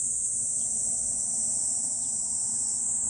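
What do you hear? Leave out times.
Loud, unbroken high-pitched shrilling of cicadas in summer trees, with the pitch shifting slightly a few times.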